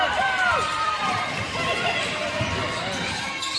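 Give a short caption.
A basketball being dribbled and bounced on a hardwood gym floor during play, with voices shouting and calling. The sound echoes in a large gym hall.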